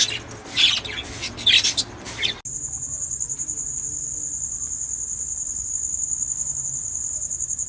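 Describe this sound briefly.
A flock of budgerigars and other small cage birds chirping and chattering.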